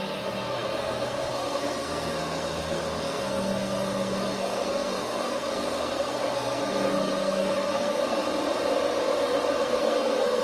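Dense drone of steady ringing tones: speech played back into a room and re-recorded over and over until only the room's resonant frequencies remain. A low tone swells and fades a few times, the last trace of the speech's rhythm, while a higher ringing grows louder toward the end.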